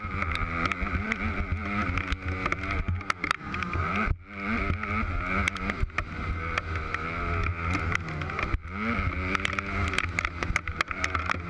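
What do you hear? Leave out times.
Motocross dirt bike engine revving hard, its pitch rising and falling again and again as the rider accelerates and shifts, under heavy wind buffeting on the helmet-mounted microphone.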